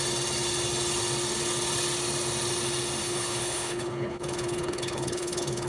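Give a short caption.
Wood lathe running with a steady hum while a gouge cuts a spinning black walnut blank, giving a continuous cutting hiss that breaks off briefly again and again.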